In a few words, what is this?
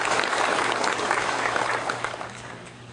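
applause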